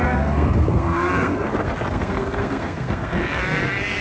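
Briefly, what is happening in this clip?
Yamaha XJ's inline-four engine revving hard through a WRP Ikazuchi aftermarket exhaust, the exhaust note climbing and dropping repeatedly.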